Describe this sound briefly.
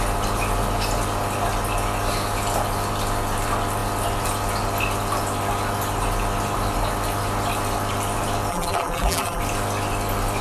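Aquarium pump humming steadily, with water running and bubbling in the tank.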